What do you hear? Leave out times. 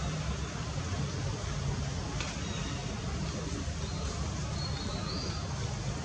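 Steady outdoor background hiss.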